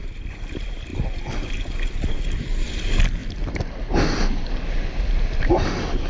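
Wind rumbling on the microphone over sea water sloshing, with two louder splashes about four and six seconds in.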